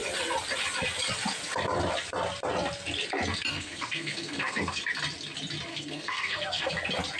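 Hot oil sizzling and crackling in a kadai as a ground paste of cinnamon, cloves and fennel fries in it. The sound is a steady loud hiss dotted with many small pops.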